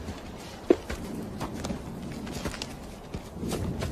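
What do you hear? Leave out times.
Footsteps of several soldiers walking through forest undergrowth, with scattered knocks and thuds of gear.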